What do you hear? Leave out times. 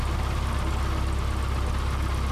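Steady low drone of a Cessna 150's four-cylinder Continental O-200 engine and propeller running at low taxi power, heard from inside the cabin.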